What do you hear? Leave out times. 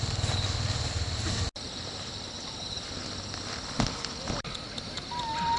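Chickens clucking.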